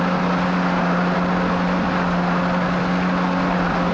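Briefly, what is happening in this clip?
Kawasaki SX-R 1500 stand-up jet ski's four-cylinder engine running at a steady cruising throttle, its pitch holding almost constant, over the loud rush of wind and water spray.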